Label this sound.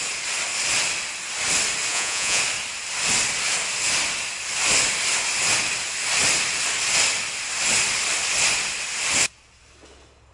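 costume fringe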